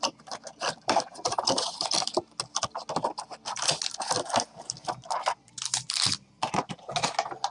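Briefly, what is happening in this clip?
A sealed box of trading cards being opened by hand: its wrapping crackling and tearing in a dense run of sharp crackles and snaps.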